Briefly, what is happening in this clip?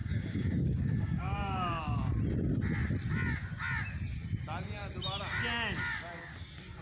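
Crows cawing repeatedly, over a steady low rumble.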